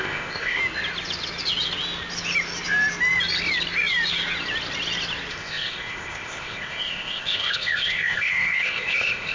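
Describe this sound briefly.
Many birds chirping and singing together in a woodland chorus, with a steady low hum underneath.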